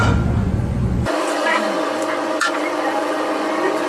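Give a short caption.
Cookware and utensils knocking on a gas stove.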